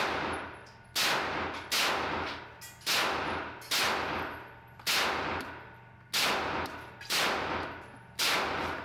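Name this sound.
pistol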